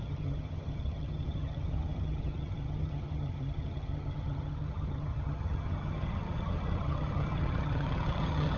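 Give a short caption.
Diesel engine of a 1997 GMC C7500 truck idling steadily, a Caterpillar inline six.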